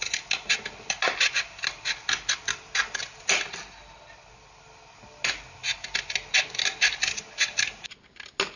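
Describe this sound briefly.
Scissors snipping through a flattened cardboard toilet-paper tube: runs of quick, crisp cuts, with quieter stretches of small ticks and handling between.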